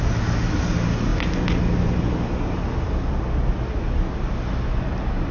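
Street ambience with a vehicle engine running close by, a low steady hum under a noise bed, and two short high chirps about a second in.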